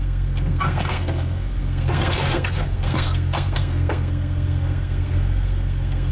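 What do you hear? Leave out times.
Mini excavator's diesel engine running steadily while its steel bucket digs and scrapes through stony soil, with frequent sharp metallic clanks and knocks.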